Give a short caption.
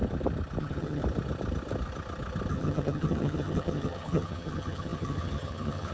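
An engine running.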